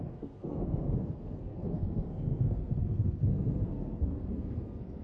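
Heavy rain falling, with a roll of thunder that swells suddenly about half a second in and rumbles on deep and loud through the middle before easing slightly.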